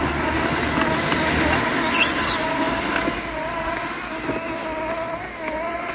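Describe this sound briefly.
Landxcape LX790 robotic lawn mower running, its brushless blade motor giving a steady buzzing whine that wavers in pitch as it cuts through tall grass and weeds.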